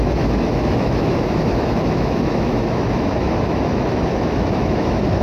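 Ocean surf breaking offshore and washing up over a shallow rocky shore: a steady, continuous rushing wash of waves.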